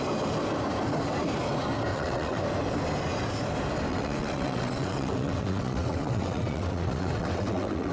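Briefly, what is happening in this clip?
Freight train cars rolling past at a steady level, their wheels clacking over the rail joints with some wheel squeal.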